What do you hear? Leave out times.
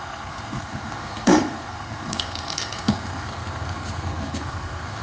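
Light handling sounds of hands and a small hand roller working a glued veneer applique onto a curved wooden chair rail: soft rustles and scattered clicks.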